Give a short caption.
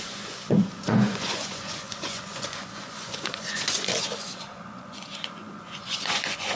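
Handling noises in a quiet room.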